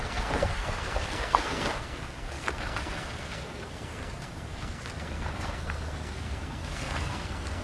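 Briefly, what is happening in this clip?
Outdoor harbor-side ambience: wind and waves washing, swelling a few times, over a steady low hum.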